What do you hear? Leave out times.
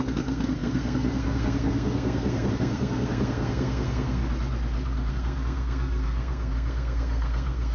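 Turbocharged Toyota MR2 drag car's engine idling loudly and steadily.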